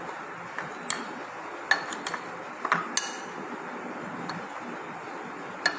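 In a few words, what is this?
spoon and bowl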